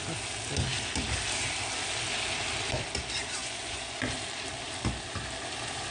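Chopped okra with tomato and onion sizzling in oil in a pan, stirred with a metal spoon that knocks against the pan about six times.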